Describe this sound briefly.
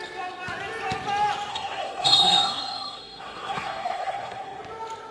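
Live basketball game sound in an arena hall: voices of players and spectators calling out, over a ball bouncing on the court.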